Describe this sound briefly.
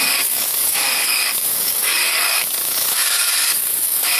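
Ultrasonic vibrating sieve machine running.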